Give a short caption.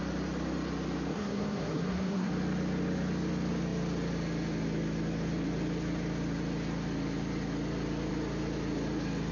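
Engine of a Hud-Son HFE30 Homesteader portable band sawmill running steadily under load while its band blade saws through a hard maple log.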